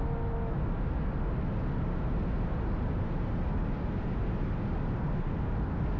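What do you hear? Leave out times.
Ferrari GTC4Lusso with a Capristo exhaust cruising at road speed, heard from a camera mounted on the car's exterior. A steady rush of wind and tyre noise dominates.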